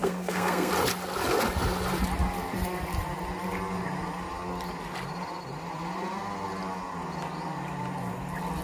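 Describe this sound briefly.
Electrofishing machine giving a steady low buzz while its pole is swept through the water.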